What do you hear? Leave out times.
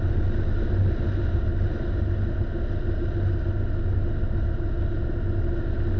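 Harley-Davidson V-twin engine running steadily at cruising speed, heard through a camera mounted on the bike.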